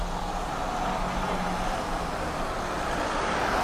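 Street traffic: a motor vehicle's engine running with a steady low hum, its noise swelling a little near the end.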